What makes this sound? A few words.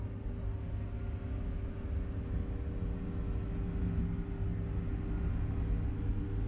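feller buncher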